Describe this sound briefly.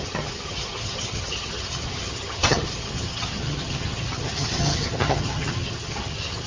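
Onions frying in oil in a metal pan, a steady sizzle, with a few sharp clicks of a wooden spoon on metal as pieces of goat liver are pushed off a tray into the pan.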